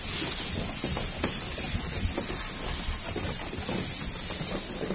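Sheep rubbing and nibbling close by: irregular rustling with many small clicks.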